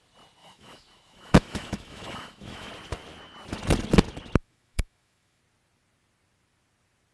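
Microphone handling noise: a lectern microphone being knocked and rubbed, a run of sharp thumps and rustling with a faint high whine under it, then a click about five seconds in after which the sound goes dead.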